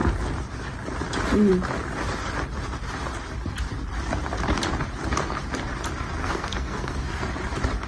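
Clear plastic seafood-boil bag crinkling and crackling as hands rummage through sauce-coated seafood inside it, with one short vocal sound about one and a half seconds in.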